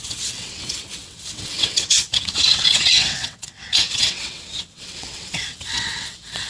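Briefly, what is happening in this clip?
A small plastic toy Thomas the Tank Engine train being pushed and handled on a pillow: soft, irregular scraping and rustling with scattered small plastic clicks.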